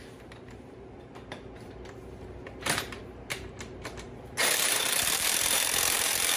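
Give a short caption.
Steel tools knocking and clinking against a strut assembly on a concrete floor.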